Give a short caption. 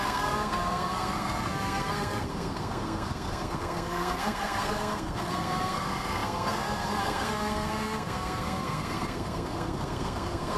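TM KZ10B 125cc two-stroke shifter kart engine heard on board at racing speed. Its revs climb again and again and fall back sharply as it shifts up through the gears, and run down in a few stretches under braking and downshifts.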